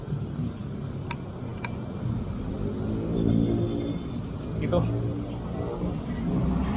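Street traffic with a motor vehicle engine running nearby, a steady low hum. A few brief light clicks come early, and short words are spoken near the end.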